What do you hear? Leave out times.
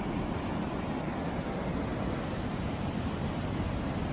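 Floodwater of the swollen Garonne river rushing steadily, a dense churning wash of turbulent water pouring past debris and over a weir.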